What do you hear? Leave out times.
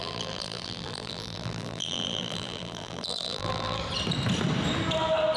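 Handball game play on an indoor wooden court: the ball bouncing and thudding on the floor, with frequent short high-pitched squeaks of shoes and players' voices calling out.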